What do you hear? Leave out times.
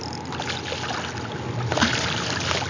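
River water rushing and lapping around a kayak.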